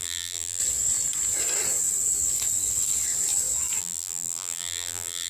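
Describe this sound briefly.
Soft rustling and snapping of leafy weed stems being plucked by hand, with a crinkling plastic bag, over a steady high-pitched insect trill.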